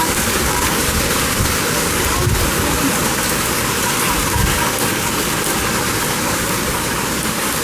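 Steady typhoon rain falling, an even hiss with many fine drop ticks, and a couple of brief low thumps about two and a half and four and a half seconds in.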